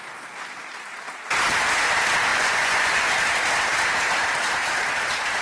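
Large audience applauding: faint clapping at first, then abruptly much louder about a second in, easing off slowly towards the end.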